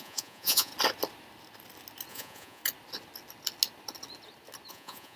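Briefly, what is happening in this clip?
Small scissors snipping through a magazine page, cutting out a picture.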